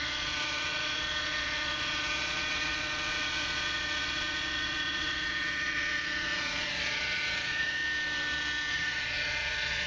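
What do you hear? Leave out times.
Thunder Tiger 30 RC helicopter's nitro glow engine running at flight speed with its rotors, a steady buzzing whine whose pitch rises and falls several times as the helicopter hovers and moves low over the ground.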